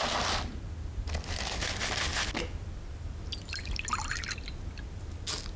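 Breakfast cereal poured from a cardboard box into a large ceramic mug, a dry rattling rush ending in a sharp knock. Then milk poured from a carton into it, splashing and gurgling for about a second.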